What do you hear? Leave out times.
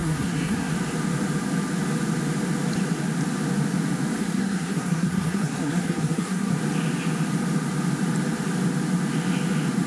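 Steady rushing noise of wind and water around a paddled kayak.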